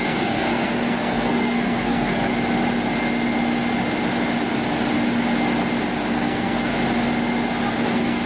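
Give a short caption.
Steady hum from a standing Rusich 81-740/741 metro train, heard inside the car: its onboard equipment runs with an even noise, a strong low tone and a faint higher whine, unchanging throughout.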